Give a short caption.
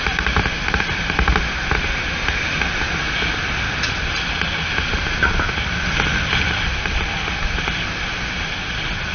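Street noise heard from a moving bicycle: a steady low rumble of traffic and riding.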